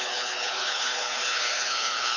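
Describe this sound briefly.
Handheld angle grinder with a cutting disc slicing through a painted profiled metal roofing sheet. It makes a continuous grinding whine over a harsh hiss, and the pitch drifts slightly as the disc loads in the cut.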